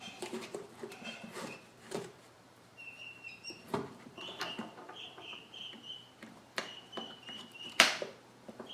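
Clicks and knocks from handling a model engine's wooden base and its battery compartment, with one sharp click near the end. A high, wavering chirping runs through the background from about two and a half seconds in.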